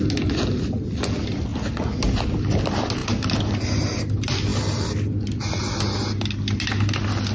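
Footsteps rustling and crunching through dry leaf litter and thin snow, with scattered light clicks and crinkles and one sharp click about four seconds in.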